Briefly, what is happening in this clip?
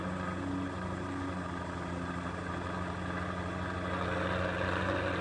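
Exhaust of a 2015 Jaguar F-Type R Coupe's 5-litre supercharged V8, heard from the quad tailpipes.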